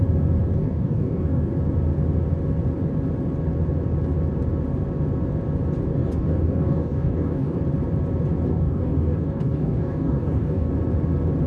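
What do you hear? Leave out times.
Airbus A321 cabin noise.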